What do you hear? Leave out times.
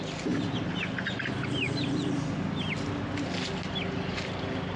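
Young chickens cheeping and clucking in short calls scattered throughout, with a few sharp knocks, over a steady low hum.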